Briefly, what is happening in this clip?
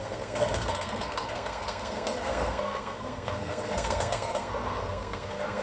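Handheld electric mixer running steadily, its beaters churning a thick, lumpy mixture in a stainless steel bowl.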